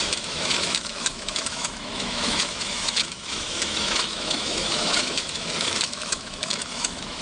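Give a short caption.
HO-scale slot cars running on a plastic track: small electric motors whirring, with frequent clicks and clatter from the cars on the track and from collisions that tip them over.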